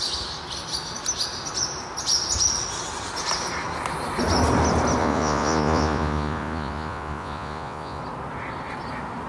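Birds calling with short, high chirps through the first half. About halfway through, a broad rush of noise swells up and slowly fades.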